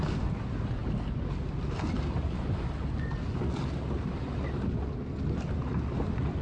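Wind rumbling steadily on the camera microphone, with scattered faint clicks.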